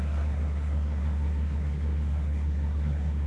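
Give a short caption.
Mini crawler excavator's diesel engine running steadily as its hydraulics work the boom to right a machine that has thrown a track.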